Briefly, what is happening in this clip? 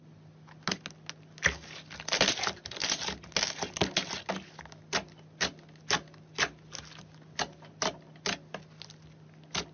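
Soft slime being pressed and kneaded by hand, giving irregular runs of sharp, wet clicks and pops that come thick and fast at times.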